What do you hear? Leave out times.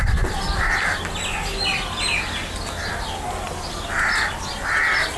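Birds calling: short rough calls repeated in twos and threes, with fainter small chirps in between.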